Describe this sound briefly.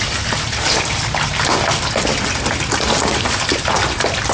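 Garden hose trickling water into a plastic five-gallon bucket of whole grain: a low-pressure flow, an irregular patter of small splashes over a steady hiss.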